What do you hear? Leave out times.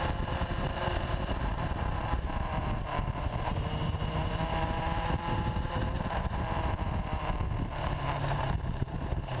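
Motorcycle engine running under way.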